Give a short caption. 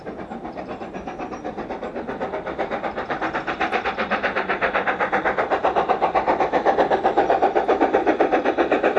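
BR Standard Class 4 4-6-0 steam locomotive No. 75014 hauling a train towards the listener.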